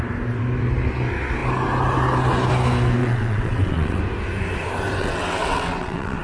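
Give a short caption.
City street traffic: several cars pass one after another, each a swell of tyre and engine noise that rises and fades.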